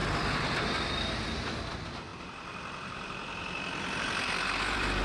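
Steady rushing roar of a muddy flash flood in spate. It dips quieter a couple of seconds in, then swells again with a deep rumble near the end.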